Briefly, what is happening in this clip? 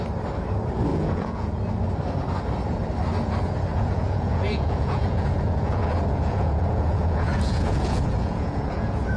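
Intercity bus's diesel engine running under way with a steady low drone and road noise, heard from the driver's cab.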